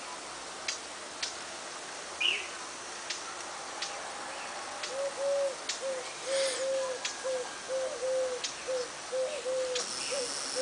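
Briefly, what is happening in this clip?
A bird calling.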